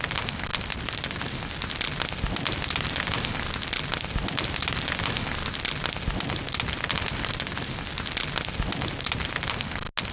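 Campfire crackling: a steady hiss with dense, irregular sharp pops and snaps. The sound cuts out for an instant near the end and resumes.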